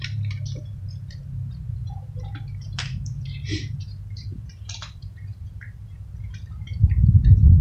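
Cats crunching dry kibble: many small, scattered clicks and crackles of chewing. Near the end, a louder low rumbling buffeting on the microphone takes over.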